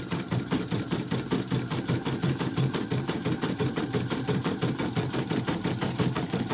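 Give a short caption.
Elnoss embroidery machine stitching a test design: its needle bar and rotary hook clatter in a rapid, even rhythm.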